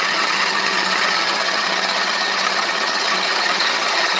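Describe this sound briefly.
Small model hot-air Stirling engine, heated by a tealight candle under its cylinder, running steadily at speed, its piston and flywheel turning and driving a small belt-linked LED generator.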